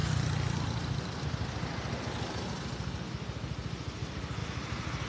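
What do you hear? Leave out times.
Road traffic noise: a steady rumble of motor vehicles, swelling several times as vehicles pass.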